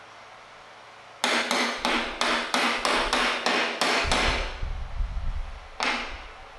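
Hammer blows on wood: a quick run of about ten strikes, then two more spaced strikes, with a low rumble under the later part.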